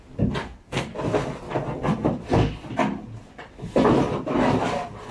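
Rummaging by hand: irregular knocks, clicks and rustles as things are moved about and searched through, with a few sharper knocks near the middle and a louder rustle about four seconds in.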